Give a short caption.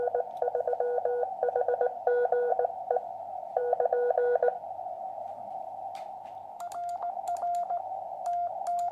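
Morse code from a QCX 80 m CW transceiver over steady receiver hiss.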